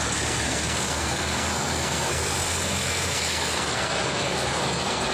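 Heavy tracked military vehicles driving past, their engines running in a steady low drone under a constant loud noise.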